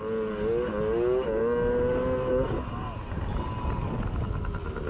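Mini motocross bike engine revving up through the gears, its pitch climbing and dropping back at each shift. About two and a half seconds in the throttle shuts off, leaving a rough rushing noise with the engine much lower.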